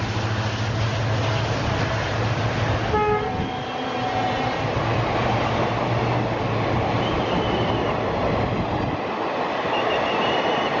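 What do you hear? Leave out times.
Indian Railways WDP4D diesel locomotive.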